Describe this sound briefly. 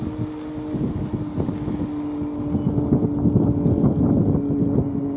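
Radio-controlled model airplane's motor and propeller running as it taxis and takes off, under heavy wind buffeting on the microphone.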